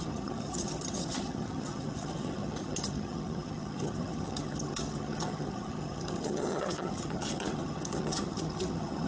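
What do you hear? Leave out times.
Origami paper being folded and creased by hand on a wooden table. Faint rustling, crinkling and sliding, with scattered small taps and a few louder rustles spread through, over a faint steady hum.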